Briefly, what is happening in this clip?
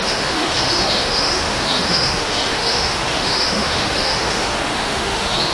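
A rainforest stream flowing with a steady rush.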